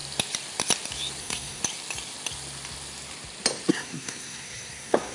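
Boneless chicken strips sizzling in oil in a non-stick wok over high heat. Scattered sharp clicks and scrapes come from the pan being stirred as tomato paste is added.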